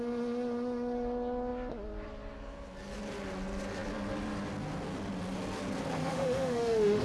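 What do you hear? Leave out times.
Touring-car racing engines running at high revs.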